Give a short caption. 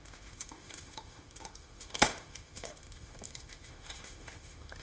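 A dog gnawing a raw marrow bone.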